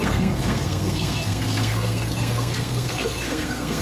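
Water running steadily from a tap into a sink.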